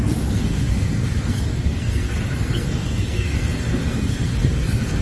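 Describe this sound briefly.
Freight train rolling past: a steady, heavy rumble of cars on the rails.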